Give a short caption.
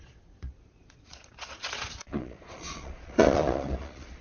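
Large baked cookies handled and broken apart by hand: quiet scattered crackles and rustles.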